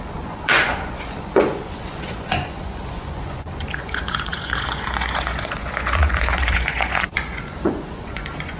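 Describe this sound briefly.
A few sharp clinks of crockery.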